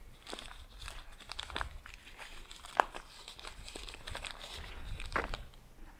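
Footsteps crunching over loose debris: irregular crackling and crunching underfoot, with sharper cracks about two and a half seconds in and again past the halfway point.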